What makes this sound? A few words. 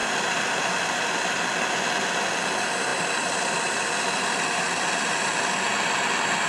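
gas torch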